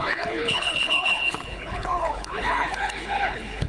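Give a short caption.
Voices of children and adults shouting and calling around a youth football pitch, with a few sharp knocks.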